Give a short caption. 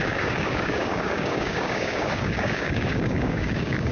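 Steady rushing wind noise on the microphone of a camera mounted on a moving fat bike, riding over packed snow.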